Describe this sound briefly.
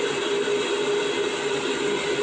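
Handheld hair dryer running steadily: a rush of air over a steady motor hum.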